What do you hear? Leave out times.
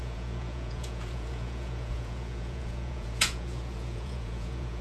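Steady low hum with scattered light clicks and taps from plastic toy pistols being handled and twirled.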